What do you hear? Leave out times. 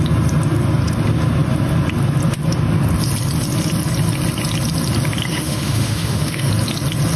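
Ginger slices sizzling in hot oil in a frying pan.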